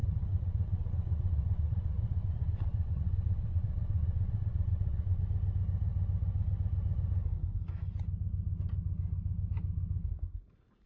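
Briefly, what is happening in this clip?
Motorcycle engine running while riding.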